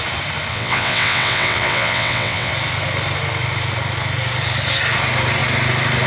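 Banana slices deep-frying in hot oil in a wok, a steady sizzle, with a low steady hum underneath.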